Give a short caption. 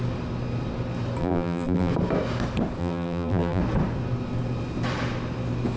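A wooden rolling pin and gloved hands working bagel dough on a stainless-steel work table, with dough rings set down on a sheet pan: irregular knocks and clacks, some in quick clusters, over a steady faint hum.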